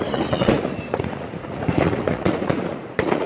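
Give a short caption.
Consumer New Year's fireworks going off all around: a dense, continuous run of sharp bangs and crackling from aerial shells and firecrackers.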